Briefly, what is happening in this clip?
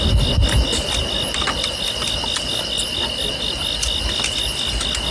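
A steady, high-pitched chorus of crickets trilling, with faint scattered clicks over it.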